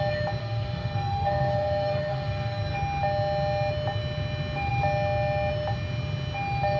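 Railway level-crossing warning alarm sounding continuously, a higher and a lower chime alternating roughly once a second, over a steady low rumble.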